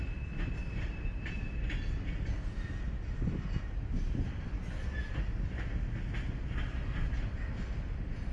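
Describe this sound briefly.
CSX freight train's hopper cars rolling past with a steady low rumble of wheels on rail.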